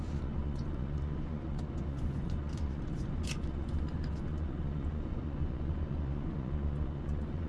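Steady low rumble of a parked truck's diesel engine idling, with a few faint light clicks and taps over it.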